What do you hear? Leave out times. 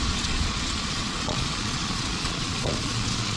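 Pieces of flour-coated crappie and bluegill frying in hot oil in a skillet, a steady sizzle with a few small pops or ticks scattered through it.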